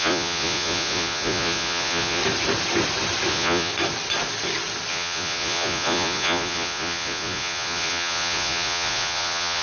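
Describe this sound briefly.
Onion, tomato and ground-spice masala sizzling steadily in mustard oil in a pan on the stove, while a spatula stirs it and clicks against the pan several times.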